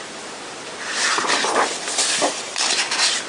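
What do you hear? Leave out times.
Pages of a large hardcover book being turned one after another: paper swishing and rustling under the hand, with two sharp flicks as pages snap over.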